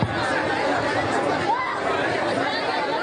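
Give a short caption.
Crowd chatter: many voices talking over one another at a steady level, with no single speaker standing out.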